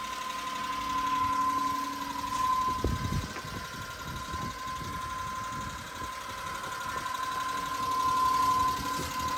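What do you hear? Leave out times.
1993 Suzuki Carry DD51T mini truck's small three-cylinder engine idling steadily, with a steady high whine over the running.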